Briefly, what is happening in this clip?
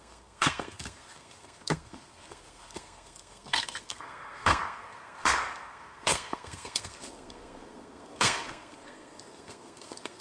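Axe splitting firewood on a chopping block.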